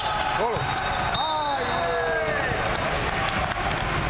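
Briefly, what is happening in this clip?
Din of a large indoor hall with several volleyball matches in play: many voices and shouts, balls being struck and bouncing on the courts, and repeated short high whistle blasts from referees on nearby courts.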